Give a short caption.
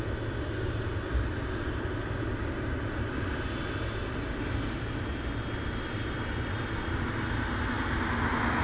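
Jet airliner engines running.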